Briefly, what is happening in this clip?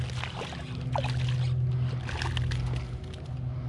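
Small largemouth bass splashing at the surface of the water's edge while being reeled in on an ultralight rod.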